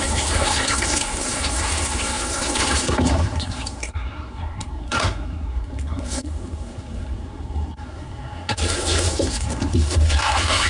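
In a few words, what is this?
sink tap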